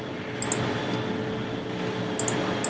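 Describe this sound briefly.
About seven scattered clicks of a computer mouse over a steady background hiss with a faint constant hum.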